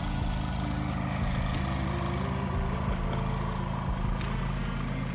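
Kubota compact tractor's diesel engine running steadily as the tractor drives along.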